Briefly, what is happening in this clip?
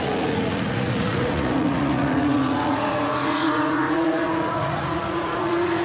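Several historic racing cars' engines passing one after another on the circuit, overlapping. Their pitch rises and falls as they accelerate, change gear and go by.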